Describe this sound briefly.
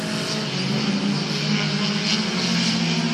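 A pack of compact-class race cars running laps on a short oval, their engines' pitch rising and falling in long swells as they accelerate down the straights and ease off for the turns.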